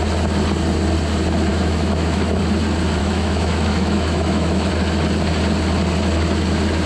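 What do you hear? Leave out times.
Skid steer's diesel engine running steadily under load while its grader attachment blade pushes and rolls loose crushed gravel.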